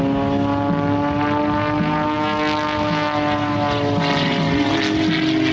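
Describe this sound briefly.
Pitts S-2S aerobatic biplane's piston engine and propeller running hard through an aerobatic routine.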